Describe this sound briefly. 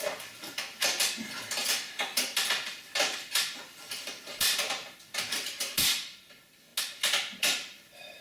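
Metal clicks, knocks and clatter of hands fitting a PCI SATA controller card and its bracket into an open computer case's metal chassis.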